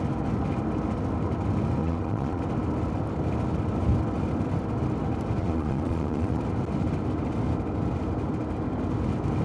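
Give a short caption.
Steady road noise of a car driving at highway speed, heard from inside the cabin: tyre and engine drone with a faint steady hum.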